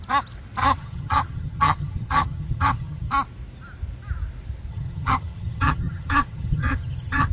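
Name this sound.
goose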